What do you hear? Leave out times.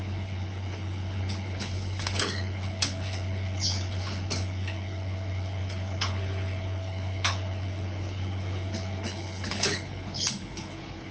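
Automatic vacuum wax injection machine running: a steady low hum throughout.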